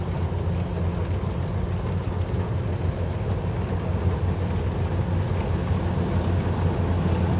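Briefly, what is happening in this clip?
Kubota DC105X rice combine harvester running under load as it cuts and threshes rice.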